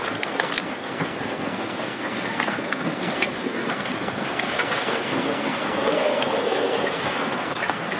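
Mudflow of floodwater and debris rushing steadily, with a few sharp clicks scattered through it.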